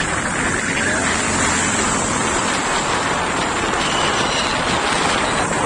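Steady rush of wind on the microphone of a moving two-wheeler, with its engine and tyre noise underneath.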